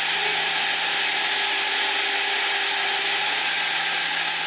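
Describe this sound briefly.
CNC milling spindle running steadily through a single finishing cut on a billet turned in a 4th-axis rotary chuck.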